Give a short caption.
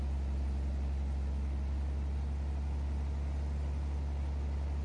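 Sawmill machinery running with a loud, steady low drone while a large trembesi log is being cut.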